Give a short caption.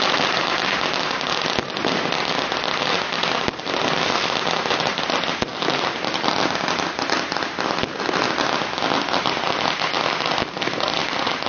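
Fireworks going off.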